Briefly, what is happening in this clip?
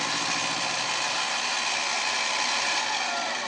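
Mini mill's end mill cutting a steel block, squaring up its side.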